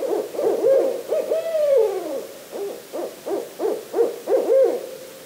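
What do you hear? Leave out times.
Barred owls calling.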